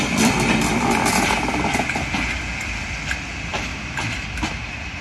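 A train running along the track, its noise gradually fading as it moves away, with a few sharp wheel clicks over rail joints in the second half.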